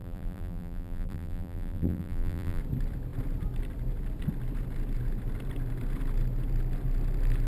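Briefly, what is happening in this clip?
Ride-along sound of a bicycle on city streets: a steady low rumble of tyres and road vibration, broken by a few sharp knocks from bumps.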